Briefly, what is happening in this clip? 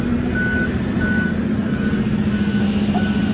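Volvo EC700 excavator's diesel engine running steadily as it digs.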